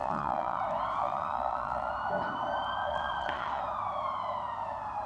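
Ambulance siren with a slow wail, its pitch rising gradually over a few seconds and then falling.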